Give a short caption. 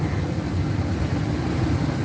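Car cabin noise while driving slowly in city traffic: a steady low rumble of engine and tyres.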